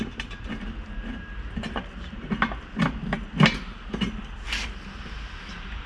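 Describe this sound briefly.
Irregular clicks and light knocks of a hand tool and metal parts being worked at the throttle body of a Holley intake manifold on an LS V8 engine, over a steady low hum.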